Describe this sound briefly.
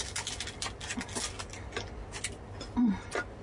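Close-up eating sounds of deep-fried pork with crispy skin: scattered crunches and crackles of the skin being bitten and chewed, with wet mouth sounds.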